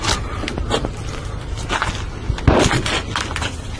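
Footsteps crunching over rubble and broken wood, a series of sharp cracks and crunches, the loudest about two and a half seconds in, over a low steady rumble.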